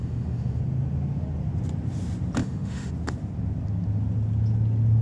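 Low steady hum of road traffic, growing louder near the end as a vehicle comes closer. Two sharp clicks and a brief rustle come in the middle.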